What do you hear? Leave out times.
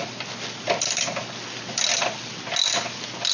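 Ratchet wrench clicking in about eight short runs, one for each back-swing of the handle, as a socket turns out a clutch slave cylinder mounting bolt.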